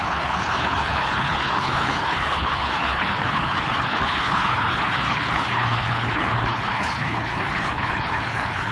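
Steady noise inside a Mazda CX-5 cabin with the car running: a low, even hum under a constant rush of air like the climate fan blowing.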